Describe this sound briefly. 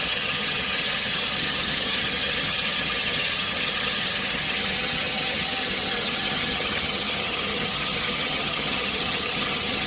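Mazak Integrex 100-IV ST CNC turn-mill lathe powered up and running at rest: a steady hum with constant hiss, unchanging throughout.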